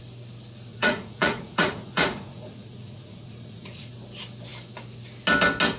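A cooking utensil knocking against a metal pot: four sharp knocks in quick succession about a second in, then another quick run of knocks near the end with a brief metallic ring.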